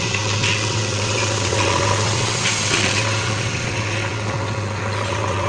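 Diesel engine of a JCB backhoe loader running at a steady speed, a constant low hum.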